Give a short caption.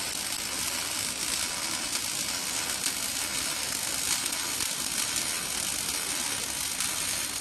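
Robotic laser welding head working the seam between a screw conveyor's spiral flight and its shaft.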